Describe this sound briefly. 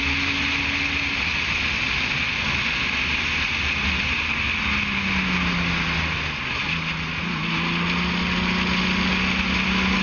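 Onboard sound of a Reynard single-seater's 3.5-litre V6 race engine under hard acceleration.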